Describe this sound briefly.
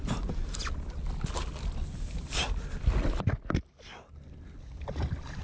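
A big lake trout splashing at the surface beside a kayak as it is steered into a landing net, with knocks and rustles from the rod and net being handled.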